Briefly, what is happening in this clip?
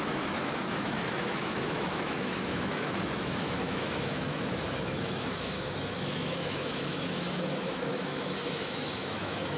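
Steady rushing and bubbling of water churned by a spa pool's hydromassage jets.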